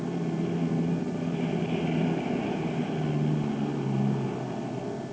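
Four turboprop engines of a DC-130 Hercules drone carrier droning through a takeoff and climb-out. The sound swells to its loudest in the middle and eases off near the end as the aircraft passes.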